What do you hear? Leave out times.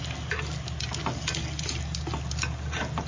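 Wooden chopsticks stirring chicken and vegetables in sweet-and-sour sauce in a non-stick pot, with irregular clicks and taps of the chopsticks against the pot over a soft sizzle. A steady low hum runs underneath.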